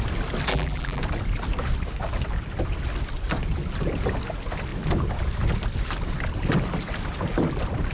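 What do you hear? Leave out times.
Outrigger canoe being paddled hard.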